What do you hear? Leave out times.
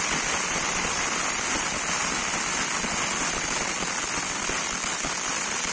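Pyrotechnic spark fountains hissing steadily.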